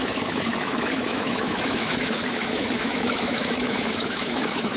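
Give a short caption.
Shallow water trickling and flowing steadily, an even rushing hiss with no distinct splashes.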